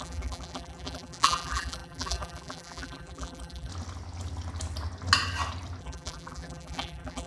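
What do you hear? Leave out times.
Thick curry gravy simmering and bubbling in a nonstick pan over a steady low hum, with a few sharp clinks of a lid and a spatula against the pan.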